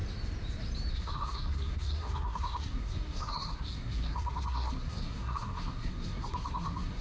林口社區運動公園, Linkou Dist. - in the Park
in the Park, Birds sound
Sony PCM D50+ Soundman OKM II